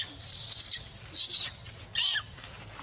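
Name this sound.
monkey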